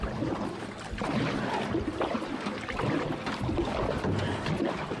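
Canoe paddle strokes in river water: the blade dips and pulls with irregular splashes and drips, stroke after stroke.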